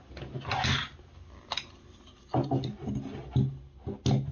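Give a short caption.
Vintage Sears egg-beater hand drill with nylon gears.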